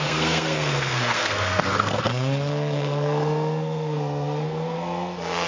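Opel Kadett GT/E rally car's four-cylinder engine passing at speed: the revs fall for about two seconds as the driver comes off the throttle for the bend, then climb sharply and hold high under hard acceleration as the car pulls away.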